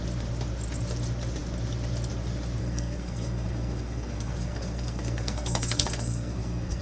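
Small clicks and rustles of people chewing and handling gummy candies over a steady low room hum, with a short flurry of rapid crinkly clicks about five and a half seconds in.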